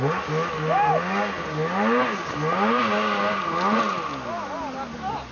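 Distant two-stroke snowmobile engine revving up and down again and again while the sled is stuck in deep snow, fading near the end.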